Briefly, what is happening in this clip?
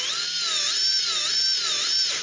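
Electric motor and full belt drivetrain of a CE-RX White Wolf RC drift car, 11-tooth pinion on a 46-tooth spur, spinning with its wheels off the ground.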